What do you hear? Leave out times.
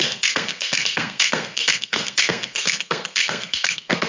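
Glass beer bottles clinking against one another as they ride a bottling-line conveyor.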